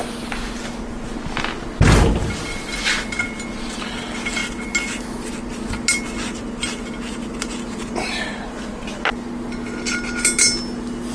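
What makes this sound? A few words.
metal parts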